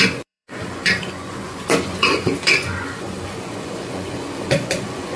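Steel ladle clinking against an aluminium pot while stirring dal and chopped vegetables in water: a run of sharp metal clinks over the first three seconds and one more near five seconds.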